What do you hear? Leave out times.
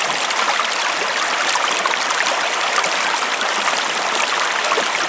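Shallow creek running steadily over rocks: an even rush of water with small splashes scattered through it.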